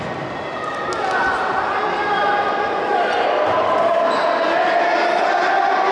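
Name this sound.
ball bouncing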